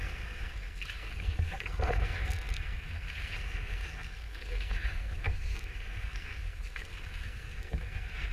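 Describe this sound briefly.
Wind buffeting the microphone in uneven gusts, over water hissing and splashing against a kayak's hull as it is paddled through choppy sea, with a few louder splashes.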